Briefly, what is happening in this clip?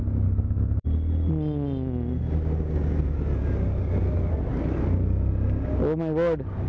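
Motorcycle engine running under way in city traffic, mixed with wind noise on the helmet-side microphone.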